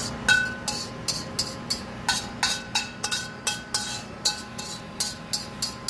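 Metal utensil scraping and tapping against the inside of a steel wok, about three strokes a second, each leaving a short metallic ring from the pan.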